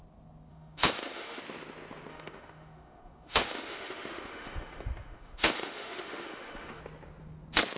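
DoubleStar AR-15 rifle fired five single shots, roughly two seconds apart, each followed by a long rolling echo that fades.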